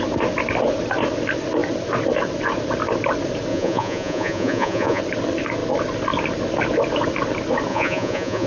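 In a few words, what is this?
clicks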